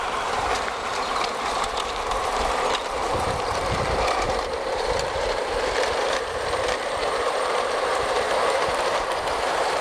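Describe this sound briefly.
Tri-ang O gauge model Hymek diesel locomotive with a new 6 V motor, pulling eight coaches: a steady whirr of the motor and the wheels rolling on the track.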